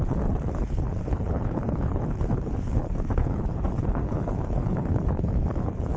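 Strong wind buffeting the microphone in a loud, steady rumble, over the wash of breaking lake waves. The sound cuts out for a split second near the end.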